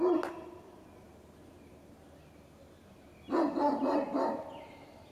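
Great Pyrenees dogs barking in quick series of several barks each: one bout at the start and another about three and a half seconds in.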